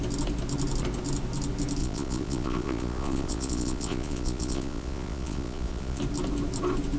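Quick, light clicks of a computer mouse, many in a row, as edges are shift-clicked one after another, over a faint steady hum.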